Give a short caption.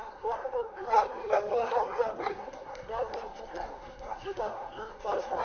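Service dogs in kennel runs barking, one bark after another with hardly a pause.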